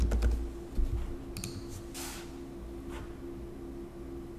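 A few faint clicks from a computer keyboard and mouse as a name is typed and a form is submitted, over a steady low hum.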